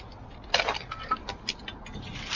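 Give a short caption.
Retractable steel tape measure being handled: a scatter of sharp clicks and rattles from the blade and case.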